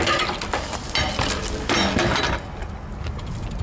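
BMX bike clattering on a stone ledge: a sharp hit at the start, then more clanking impacts about a second and two seconds in, as tyres and metal parts strike the stone.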